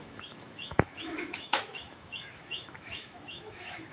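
A bird chirping over and over, short falling chirps about three a second, faint. A single sharp click about a second in.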